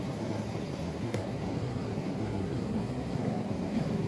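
SMRT C651 train standing at the platform with its doors open: a steady low hum, with a brief click about a second in.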